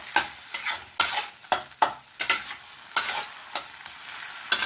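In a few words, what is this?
stirring in pan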